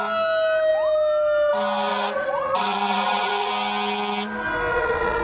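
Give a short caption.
Several fire apparatus sirens sounding together.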